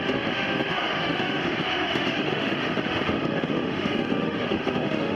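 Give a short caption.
Airbus A380's four jet engines running loud and steady as the airliner rolls along the runway.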